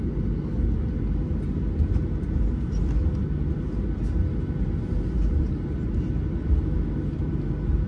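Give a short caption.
Cabin noise of a Boeing 737-800 taxiing: a steady low rumble from its CFM56-7B engines at taxi power and the rolling wheels, with a constant hum.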